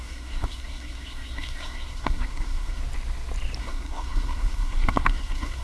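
Knocks and clatter of a peacock bass being landed and handled in a plastic kayak, the loudest a quick cluster of knocks about four and a half seconds in. A fast run of high ticks sounds from about half a second to one and a half seconds in, over a steady low rumble.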